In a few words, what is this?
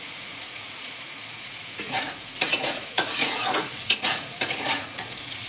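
stirring food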